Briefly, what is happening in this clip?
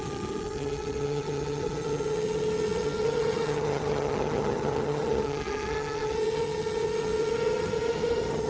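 Multirotor drone's electric motors and propellers whining in flight, heard from a camera on the drone.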